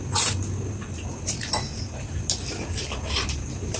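Eating sounds: scattered short mouth clicks and smacks of people chewing food eaten by hand, with one louder sharp smack about half a second in.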